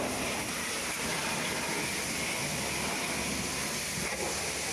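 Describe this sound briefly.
High-pressure washer jet spraying water onto a truck, a steady loud hiss throughout.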